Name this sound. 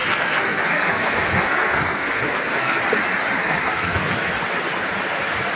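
river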